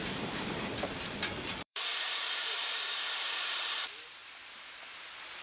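Rumble and clickety-clack of riding in an open coach behind a steam train. After a cut, a Shay geared steam locomotive's safety valve blows off with a loud, steady hiss that stops abruptly about two seconds later.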